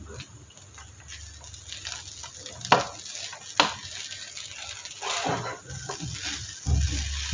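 Wooden spatula stirring and turning cooked biryani rice in a nonstick pan: rustling, scraping strokes through the rice, with a few sharp knocks of the spatula against the pan.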